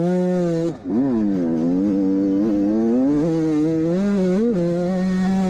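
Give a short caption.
Motocross bike engine at race pace, revving up and down repeatedly as the throttle is worked.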